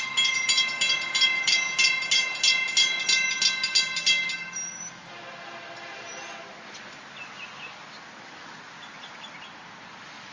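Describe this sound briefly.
Railroad grade-crossing warning bell ringing in rapid, evenly spaced strokes while the crossing gates lower, warning of an approaching train.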